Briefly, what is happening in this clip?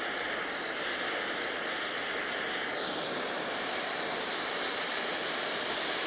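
Gas torch flame hissing steadily as it heats the bearing journal of a seized shaft to break it loose.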